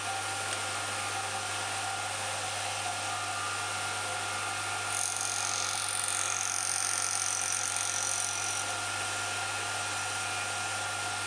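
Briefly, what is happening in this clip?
Motor-driven wheel-cutting spindle on a watchmaker's lathe running with a steady hum while cutting teeth in a brass clock wheel.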